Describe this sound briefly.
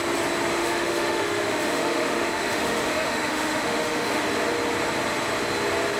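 XPE foam sheet extrusion line running: a loud, steady machine whir and hiss with several steady hums underneath.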